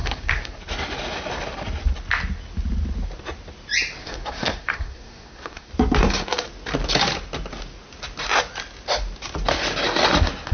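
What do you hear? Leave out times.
Hands working on a foam board box, picking and peeling excess hot glue from its seams.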